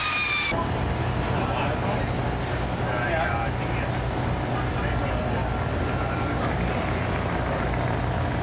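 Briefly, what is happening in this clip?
A handheld power tool, drill-like, runs in four bursts. Its whine drops in pitch through each run, and the last burst is short.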